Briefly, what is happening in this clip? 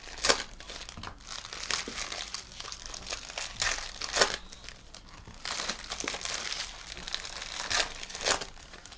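Foil trading-card pack wrappers being torn open and crinkled by hand, with frequent sharp rips.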